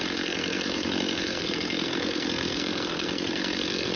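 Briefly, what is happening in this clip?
Chainsaw running slow.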